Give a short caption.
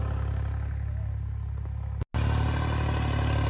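New Holland 5620 tractor's diesel engine running steadily under load while pulling a potato planter.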